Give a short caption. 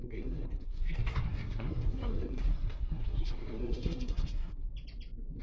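Finches calling in short high chirps, with a pigeon cooing over and over at an even pace beneath them.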